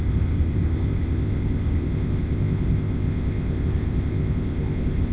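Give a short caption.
Jet airliner taxiing, heard from inside the cabin: a steady low rumble of the engines and the airframe rolling along the taxiway, with a faint steady whine above it.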